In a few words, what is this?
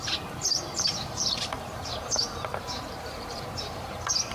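bird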